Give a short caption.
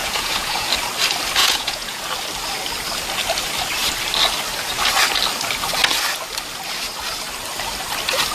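A shallow creek trickling steadily over stones. Sharp clicks and snaps come at irregular moments from split bamboo and a vine binding being handled close by.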